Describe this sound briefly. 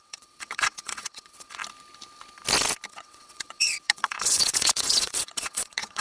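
Clicks, knocks and short squeaks from a trolling motor mount and its metal bolts being handled and positioned on a boat's bow.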